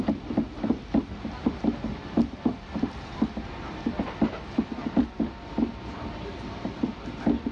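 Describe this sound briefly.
Kintetsu electric train running, heard from inside the carriage: a steady rumble with many irregular clicks and rattles.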